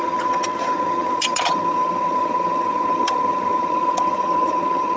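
A steady, even tone from the Kenwood TS-2000 transceiver as it receives the injected test-set signal. Sharp clicks of the camcorder being handled break in: three close together about one and a half seconds in, then single ones later.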